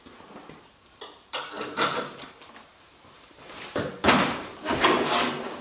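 Knocks and clunks of a removable golf-cart rear seat being pressed down onto its hood-pin mounts, a few sharp ones in the first half. Then a louder, longer cluster of thuds and rustling as a person climbs up and sits his weight down on the seat.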